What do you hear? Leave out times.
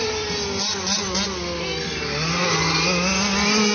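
Small two-stroke engine of a radio-controlled car, revving up and down as the car is driven.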